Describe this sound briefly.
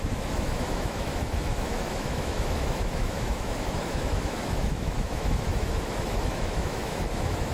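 Lidder River rapids rushing steadily over a wide, rocky, shallow bed, with wind rumbling on the microphone now and then.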